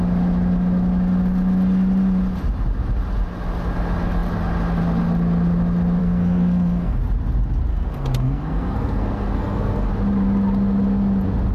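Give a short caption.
Porsche Boxster engine heard from inside the open cockpit at track speed.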